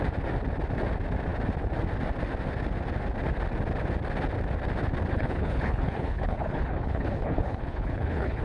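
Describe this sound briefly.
Skeeter bass boat running at speed across choppy river water: an outboard engine drones steadily under a heavy, unbroken rush of wind on the microphone.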